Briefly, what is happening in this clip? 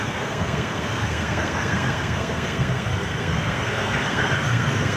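Steady road traffic noise.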